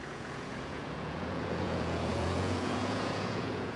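Double-decker bus driving past close by in street traffic, its engine rumble and road noise swelling and then fading.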